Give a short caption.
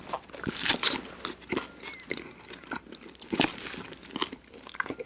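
Two people chewing crisp lettuce salad close to the microphone: a dense, irregular run of crunching bites and wet mouth sounds.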